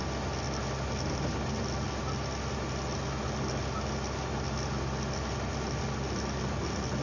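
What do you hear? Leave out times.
Dump truck's diesel engine running under way, heard from inside the cab, with steady road noise.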